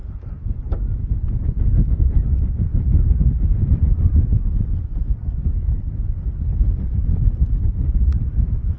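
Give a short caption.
Sea wind buffeting the microphone.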